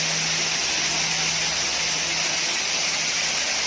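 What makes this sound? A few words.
fountain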